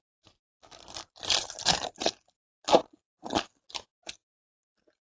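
Foil wrapper of a Bowman Chrome trading-card pack being torn open and crinkled by hand, heard as a run of short crackly bursts starting about a second in and dying away before the end.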